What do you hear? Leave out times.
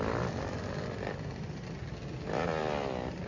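A pack of dirt bikes and sport quads (ATVs) running together, loud throughout, with engines revving up repeatedly as the riders pull away and ride off.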